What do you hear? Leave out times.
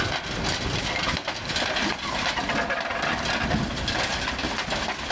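Cat hydraulic excavator with demolition crusher jaws tearing and crushing a reinforced-concrete building: continuous crunching and cracking of concrete, with rubble breaking and falling.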